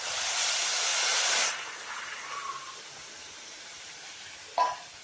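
Water poured into a hot pan of oil-roasted vermicelli and sugar: a loud hiss of steam for about two seconds, settling into a quieter steady sizzle. A single sharp clink about four and a half seconds in.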